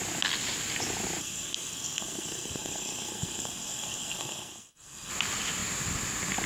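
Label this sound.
insects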